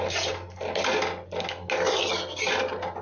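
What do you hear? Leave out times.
Steel ladle scraping and stirring around a metal kadai of thick boiling tamarind-jaggery gravy, in a run of short rasping strokes.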